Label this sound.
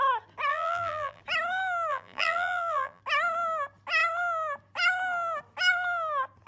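puppy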